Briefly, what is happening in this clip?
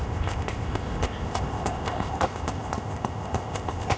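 Training shoes striking a rubber running track in quick, uneven steps during a sprinter's quick-leg drill.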